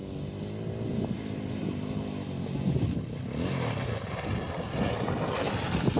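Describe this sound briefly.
Small motorcycle engine under hard throttle, climbing a steep dirt hill.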